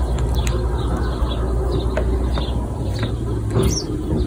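Hooded crow pecking at food on a tabletop: a few light beak taps, the sharpest one a little before the end, with faint bird chirps behind.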